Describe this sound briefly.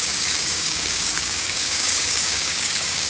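Floured cod pieces frying in hot oil in a pan, a steady sizzle.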